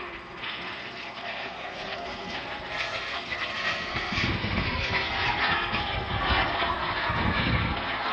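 Small jet turbine of a radio-controlled Reaction 54 model jet in flight, a steady jet rush and whine. It grows louder about halfway through, with its pitch falling as the jet passes.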